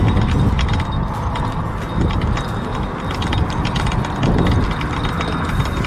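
Spinning reel being cranked by hand, its gears and handle giving a rapid run of clicks and rattles, over a steady low rumble.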